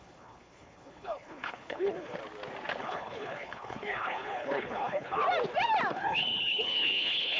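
Spectators shouting and yelling over one another as a youth football play runs. From about five and a half seconds in, a referee's whistle sounds in one long steady blast that ends the play.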